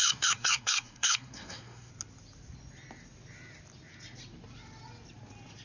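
A parrot gives six quick, loud, high-pitched calls in a row, about four a second, each falling in pitch, then goes quiet apart from a few faint soft chirps.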